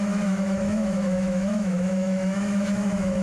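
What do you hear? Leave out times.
FPV freestyle quadcopter's motors and propellers buzzing loudly in flight. The pitch holds steady but wavers and dips briefly as the throttle changes.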